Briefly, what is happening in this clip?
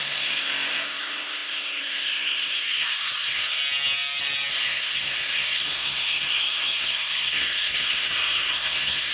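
Makita angle grinder with a cutoff wheel cutting through perforated decorative steel sheet.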